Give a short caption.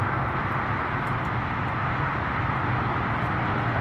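Steady outdoor background noise, a constant rush with a low hum underneath.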